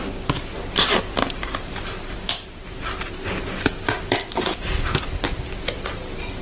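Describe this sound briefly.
Scissors cutting through a cardboard-and-plastic blister pack for a memory card: scattered snips and crinkles of the packaging.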